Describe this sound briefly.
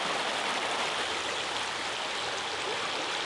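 Shallow creek water rushing and babbling over rocks in riffles, a steady flow.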